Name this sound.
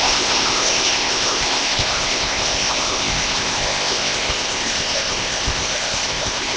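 rain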